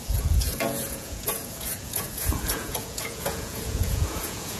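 Scattered light clicks and ticks with a few soft low thumps, like handling noise around an engine bay, and one short chirp about a second in.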